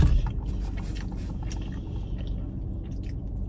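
A dull thump just after the start, then faint chewing and the rustle of a paper food wrapper being handled, over a steady low hum inside a car.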